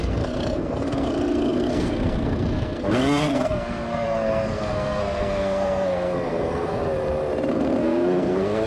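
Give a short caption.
Close-up KTM dirt bike engine being ridden hard, its revs rising and falling over and over as the throttle opens and shuts through the gears.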